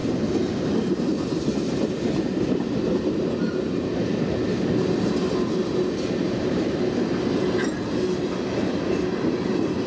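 Freight train's tank cars and hopper cars rolling past close by: a loud, steady rumble of steel wheels on the rails.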